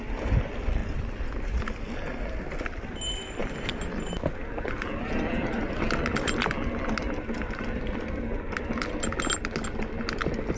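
E-bike rolling over a rough dirt trail: steady wind buffeting and tyre rumble, with bursts of sharp clicks and rattles from the bike jolting over the ground from about five and a half seconds in.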